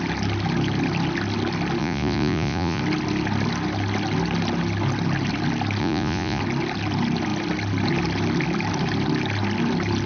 Lasocin, Pieszyce, Polska - water flow near street, resonance
a little stream coming down from the mountains, flowing along the street. A specific resonance is audible under dense vegetation, but suddenly stops.
(Sony PCM D50)
dolnośląskie, RP